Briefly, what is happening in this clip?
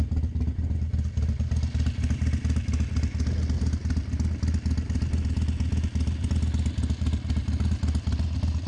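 Harley-Davidson Fat Boy's V-twin engine idling steadily.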